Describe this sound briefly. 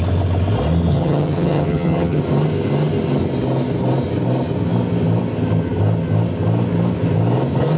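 Engine of a modified Jeep off-road trial special, revving up and down again and again as the driver works the throttle to climb through a muddy gully. The pitch rises and falls several times.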